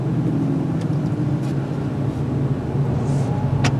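Car running down a wet road, heard from inside the cabin: a steady engine hum with tyre and road noise. A single sharp click near the end.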